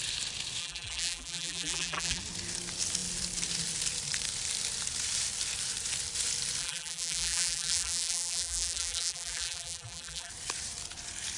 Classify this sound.
Sound effects > Natural elements and explosions